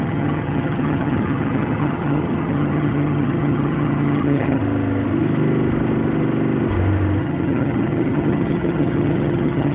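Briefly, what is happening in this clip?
1965 Harley-Davidson XLCH Sportster's 883 cc Ironhead V-twin running on the road, its pitch climbing slowly and dropping several times with changes of speed, with the valves clacking.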